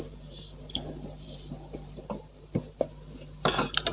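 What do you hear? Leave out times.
A metal spoon and fork clinking and scraping against a stainless steel pot while eating.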